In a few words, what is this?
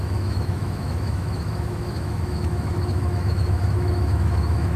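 traffic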